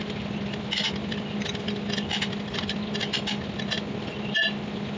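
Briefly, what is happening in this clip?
Wrenches and a long breaker bar clinking and clanking on the cylinder head of a Komatsu four-cylinder engine: scattered sharp metallic clicks and taps.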